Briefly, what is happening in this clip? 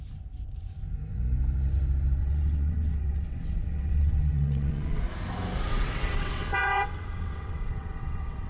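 A Honda Fit e:HEV driving with steady road noise and a few scattered clicks.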